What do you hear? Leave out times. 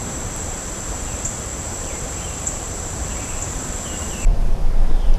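Steady high-pitched drone of insects singing in a summer forest.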